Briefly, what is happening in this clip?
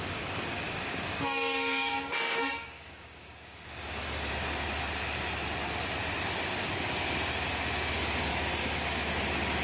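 Sri Lanka Railways Class M11 diesel locomotive passing with a passenger train.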